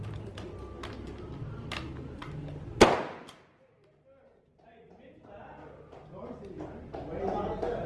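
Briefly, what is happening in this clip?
HK MP5 9mm submachine gun firing short three-round bursts on its burst setting, with about nine bursts in all.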